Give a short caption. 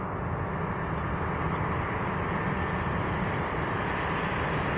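Boeing 747-400's four jet engines on final approach, a steady jet noise that grows slowly louder as the aircraft nears.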